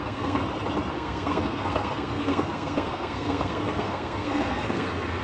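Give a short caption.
Passenger train coaches passing at speed close by.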